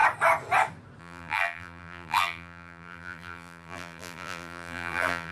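An American bully barking: four quick sharp barks in a row, two more spaced barks, then a fainter one near the end.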